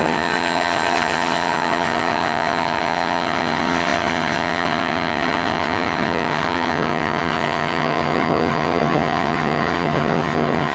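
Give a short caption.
Several coupled Class 66 diesel-electric locomotives, two-stroke V12 diesels, running slowly past on curved track.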